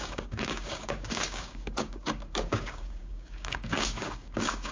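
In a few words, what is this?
slime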